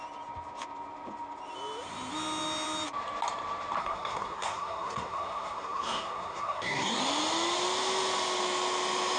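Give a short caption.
A few sharp knocks.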